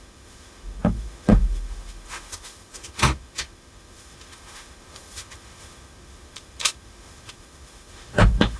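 Knocks and clunks of a metal hand drill and its parts being handled and set down on a hard worktop: two knocks about half a second in, the second the loudest, a sharp tap a little after, a lone click, and a double knock near the end.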